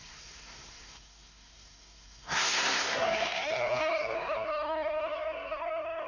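A 1 lb whistle rocket lifting off about two seconds in with a sudden loud rush, then giving a steady whistle with overtones, rising slightly at first, as it climbs.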